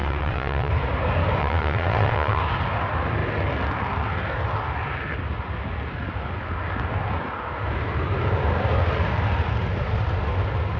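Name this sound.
jet engine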